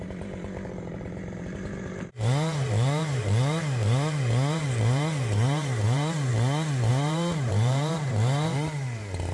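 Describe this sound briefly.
Chainsaw cutting wood, its engine revving up and down over and over as the throttle is worked.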